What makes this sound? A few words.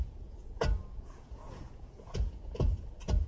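digging tool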